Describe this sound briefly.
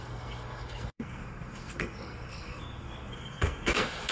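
Hockey stick striking a ball on an asphalt driveway.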